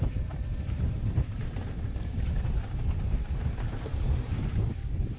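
Commencal Clash mountain bike descending a dry dirt and gravel trail at speed: a steady, loud low rumble of wind on the microphone and tyres rolling over loose dirt.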